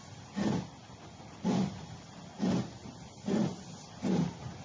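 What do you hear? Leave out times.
Steam locomotive chuffing.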